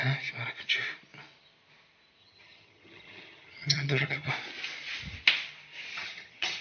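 A person speaking in short phrases, with a pause of near silence about one and a half seconds in.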